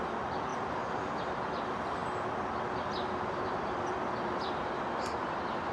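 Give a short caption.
Freight train of high-sided open-top cars rolling past: steady rumble of wheels on rail.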